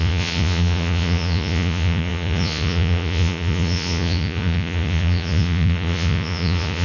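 Small songbirds chirping, short calls repeated every second or so, over a low steady rumble.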